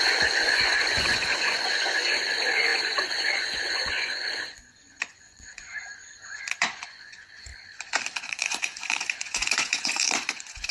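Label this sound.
rainforest ambience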